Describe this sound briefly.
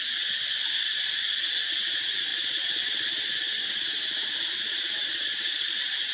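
Steady, high-pitched drone of an insect chorus in the trees.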